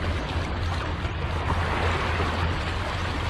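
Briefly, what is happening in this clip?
Small harbour waves washing and trickling over a shallow, submerged rock shelf, a steady wash of water under a low rumble.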